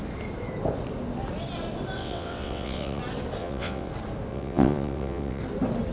airport Luxembourg (LUX) - early morning hall ambience
murmur of voices, steps and a security announcement, airport Luxembourg, early morning hall ambience
(Sony PCM D50)